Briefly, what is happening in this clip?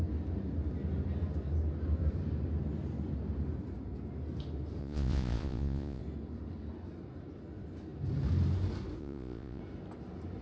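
Renfe Cercanías 450 series double-decker electric train running, heard inside the carriage.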